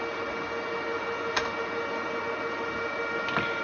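HP ProLiant ML350p Gen8 server running with its cooling fans giving a steady whir and a constant whine. A single sharp click comes about one and a half seconds in, and a fainter one near the end.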